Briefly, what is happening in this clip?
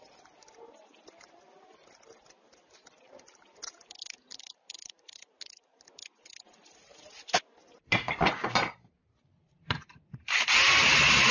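Woodworking on a board.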